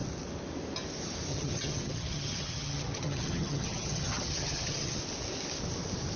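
Thin-sliced pork belly rolled around enoki mushrooms sizzling as it grills, a steady hiss, with wind rumbling on the microphone in uneven gusts.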